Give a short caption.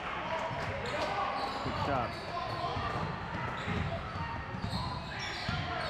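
Basketball game on a hardwood gym floor: the ball bouncing as it is dribbled, with the chatter of players and spectators echoing through the large hall.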